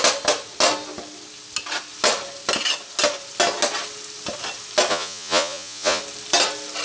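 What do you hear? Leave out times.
Flat metal spatula scraping and striking an iron tawa (lohi) in quick, repeated strokes, with minced meat sizzling as it fries on the griddle.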